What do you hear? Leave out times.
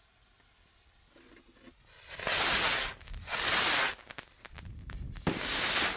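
Salute rockets going off.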